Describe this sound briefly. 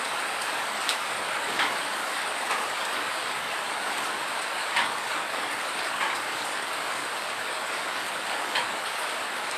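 Steady rain falling.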